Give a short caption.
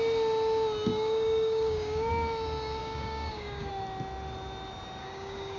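Electric motors and propellers of a Banana Hobby V-22 Osprey RC model whining in flight.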